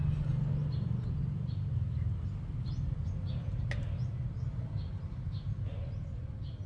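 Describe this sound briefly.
A puppy gnawing and chewing a pork bone.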